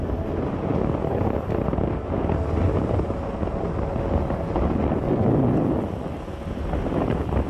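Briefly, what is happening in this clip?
Wind buffeting the microphone while riding in a moving car, over steady road and engine noise.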